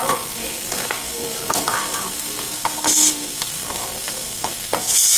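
Risotto being stirred in a saucepan on the stove: a utensil scraping and clinking against the pan, with two short bursts of hiss about three and five seconds in.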